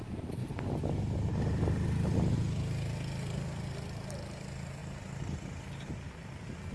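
A motorbike engine running past on the street, its low hum swelling over the first two or three seconds and then fading, with a few faint clicks.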